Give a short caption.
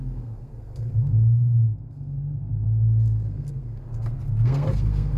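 Dodge Challenger R/T's 5.7-litre HEMI V8 heard from inside the cabin.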